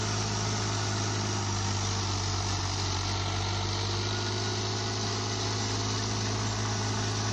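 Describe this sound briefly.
Diesel tractor engine running steadily under load as it drives a Shaktiman rotary tiller (rotavator) through the soil. The hum is low and even, with small shifts in engine pitch.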